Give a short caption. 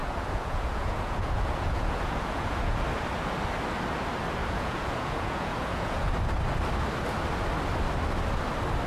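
Steady outdoor hiss with low, gusty rumbles of wind on the microphone now and then.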